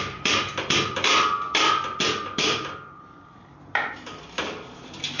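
Rubber mallet knocking a steel beam's hooks into the slotted upright of a boltless metal shelving unit. About seven blows come in quick succession, roughly two a second, with a faint metallic ring, then a short pause and a few lighter knocks near the end.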